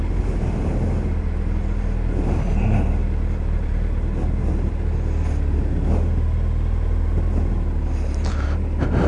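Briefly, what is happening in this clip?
Suzuki B-King's inline-four engine running at low speed as the motorcycle crawls between queued cars, a steady low hum with a few brief swells in loudness.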